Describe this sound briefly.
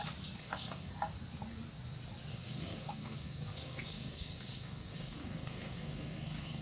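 Steady high-pitched insect chorus, with short crisp snaps scattered through it from a water buffalo tearing and chewing grass, and a low steady hum underneath.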